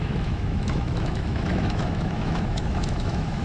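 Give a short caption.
Wind rumbling on the microphone of a bike-mounted camera as a mountain bike rolls down a gravel and stony dirt track, tyres crunching over stones and the bike rattling in many small clicks.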